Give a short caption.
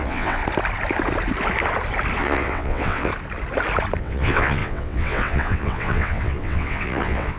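Wind buffeting the microphone, a steady rough rumble.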